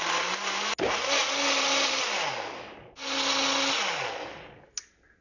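High-powered countertop blender running at full speed, puréeing frozen kale with water. It runs, winds down with a falling pitch, starts again and winds down a second time, followed by a single click.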